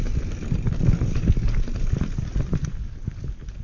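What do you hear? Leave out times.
Mountain bike riding down a dirt forest singletrack: a continuous rough rumble of tyres on dirt and the bike rattling over bumps, rising and falling with the terrain, with scattered sharp clatters.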